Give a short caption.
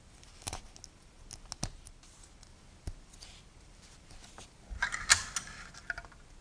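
Scattered small clicks, taps and soft scraping of hands handling LEGO plastic pieces, a sticker and a hobby knife while a sticker is fitted to a clear windscreen piece and the piece is fitted to a toy ambulance.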